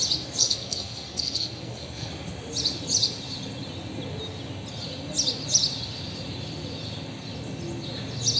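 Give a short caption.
Small birds chirping: short, high chirps, some single and some in quick runs of several, over a steady low background noise.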